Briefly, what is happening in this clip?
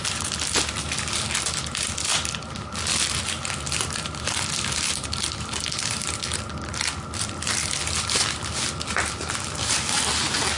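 Thin plastic candy-bag wrapper crinkling and crackling irregularly as it is handled and pulled open, with a few short pauses, and the cardboard tray of wrapped snack bars is slid out of it.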